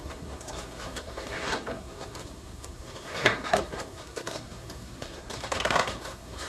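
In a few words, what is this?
book pages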